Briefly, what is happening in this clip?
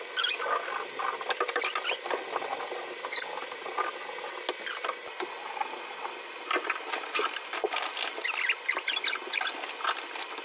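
Scrub sponge rubbed hard over a wet, soapy bathtub surface: irregular squeaks and rubbing strokes.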